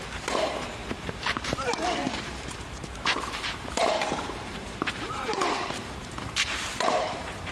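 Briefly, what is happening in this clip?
Tennis rally on a clay court.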